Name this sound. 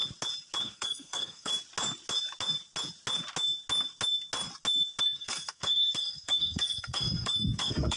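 forging hammer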